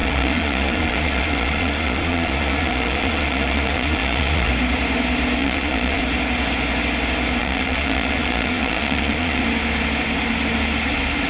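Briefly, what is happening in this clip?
Piper Cub light airplane's engine and propeller droning steadily in cruise, with wind rushing over the outside-mounted microphone.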